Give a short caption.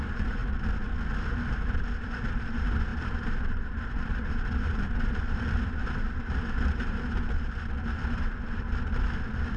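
2014 Ford Mustang GT's 5.0-litre V8 through a straight-pipe exhaust, cruising at a steady, even engine speed with a constant low rumble, mixed with wind and tyre noise.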